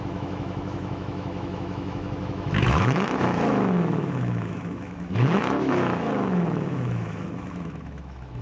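2016 Dodge Charger R/T's 5.7-litre Hemi V8 idling through an exhaust with the mid mufflers deleted, then revved hard twice, about two and a half and five and a half seconds in. Each time the pitch shoots up and falls back over a couple of seconds.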